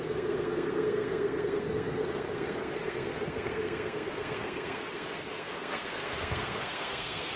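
Wind and sea noise heard from a ship at sea: a steady rush with a low hum underneath, easing off a little after the middle.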